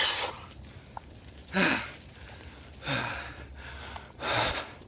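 A man breathing hard in ice-cold lake water: four noisy gasping breaths about a second apart, two of them with a little voice in them, one falling in pitch. Hard, sharp breathing of this kind is typical of the body's reaction to cold water.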